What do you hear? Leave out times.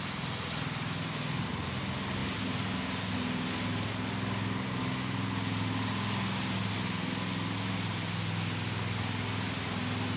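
Walk-behind power trowel's small petrol engine running steadily while its rotating blades smooth a fresh concrete slab.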